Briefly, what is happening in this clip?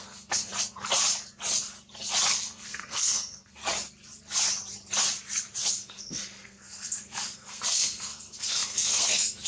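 Dry leaf litter rustling and crackling in short, irregular bursts as macaques shift, groom and move about on it.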